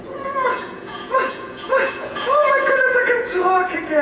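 Wordless, muffled vocal sounds from an actor: a run of short calls that slide up and down in pitch, growing louder and longer in the second half.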